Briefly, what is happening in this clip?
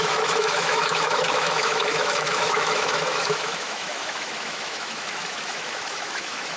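Water trickling through hidden channels under the rocks of a mostly dry riverbed, with a hollow, deeper, almost echoing sound.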